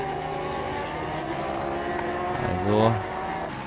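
Superbike racing motorcycle engines held at high revs, a steady blend of several engine notes. A brief voice sound about three seconds in is the loudest moment.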